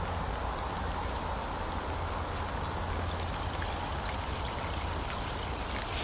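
Light rain falling, an even hiss with scattered faint drip ticks over a steady low rumble.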